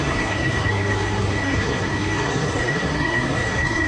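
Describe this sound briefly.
Steady running noise of Shinkansen trains standing at an underground platform, heard through the open door of an E4 Max car.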